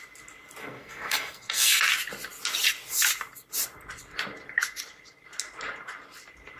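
Brown kraft-paper envelope crinkling and rustling in the hands as it is turned over and unfolded, in short bursts with a denser stretch of crackling about one and a half seconds in.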